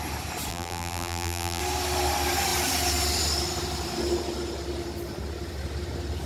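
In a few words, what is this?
train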